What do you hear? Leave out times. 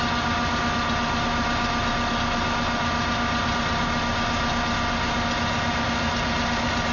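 Large combine harvester running steadily at full working speed: an even engine and machinery hum with a constant whine on top.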